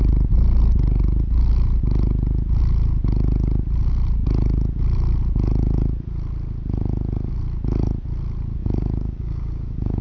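Domestic cat purring: a low, steady rumble that swells and fades about once a second with its breaths.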